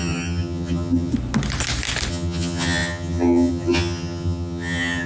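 Scattered light clicks and crinkling over a steady low hum, with a short vocal murmur about three and a half seconds in.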